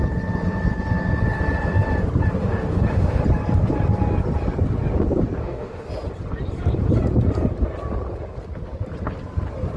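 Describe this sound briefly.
A small passenger vehicle running slowly, heard from inside.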